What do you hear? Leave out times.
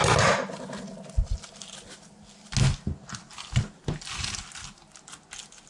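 Blue styrofoam-ball slime (Over the Moon Styro Sludge) being handled and pressed onto a stone countertop: soft crackling and squishing from the beads.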